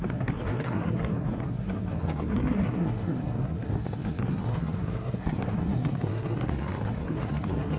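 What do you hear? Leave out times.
Motorcycle riding along a dirt track: steady, heavy wind rumble on the microphone with the bike's engine running underneath.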